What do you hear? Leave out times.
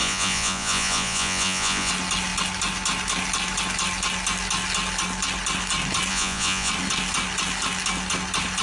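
Small electric-motor-driven puffed-snack extruder running while extruding corn puffs.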